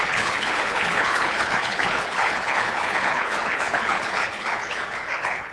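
Congregation applauding, a dense patter of hand clapping that dies away near the end.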